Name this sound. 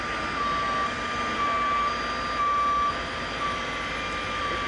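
backup alarm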